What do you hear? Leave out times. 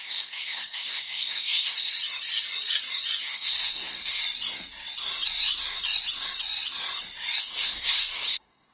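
Japanese sashimi knife blade being stroked back and forth on a wet whetstone, a steady gritty scraping.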